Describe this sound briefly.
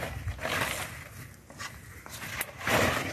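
Dry leaf-and-straw mulch rustling and crackling in irregular bursts as it is handled and laid back around the base of a young tree.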